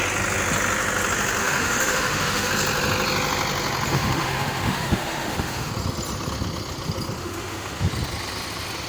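Several diesel farm tractors running together at idle, a steady low engine sound that eases off a little about halfway through, with a few short low knocks near the end.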